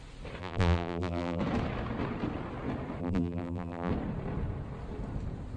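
Thunderstorm: a sharp thunderclap a little under half a second in, then rolling thunder over steady rain.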